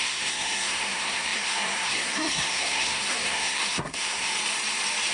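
Large vertical band sawmill running, its blade and motor giving a steady, even hiss. A few faint knocks come through, and there is a short dip about four seconds in.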